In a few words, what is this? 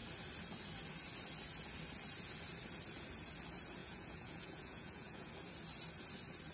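grill sizzle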